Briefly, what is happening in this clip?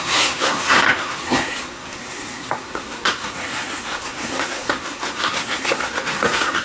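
Serrated knife sawing through a baked slab of Nussecken, the blade rasping in uneven strokes through the crunchy nut topping, with a few sharp clicks.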